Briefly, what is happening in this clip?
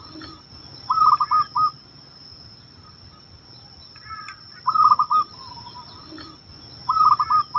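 Zebra dove (perkutut) cooing.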